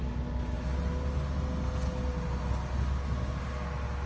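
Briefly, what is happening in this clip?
Self-propelled forage harvester running while it chops silage corn and blows it into a truck.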